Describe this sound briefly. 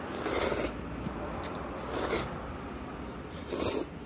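A person slurping thick udon noodles from a bowl of broth.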